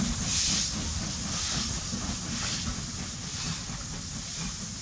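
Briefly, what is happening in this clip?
USATC S160 2-8-0 steam locomotive moving off with its cylinder drain cocks open: a loud hiss of steam pulsing with the exhaust beats, the beats quickening.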